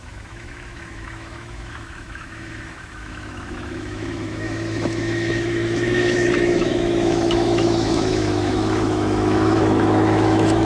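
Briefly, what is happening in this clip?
Car engine approaching on a gravel road, growing steadily louder until it is close by.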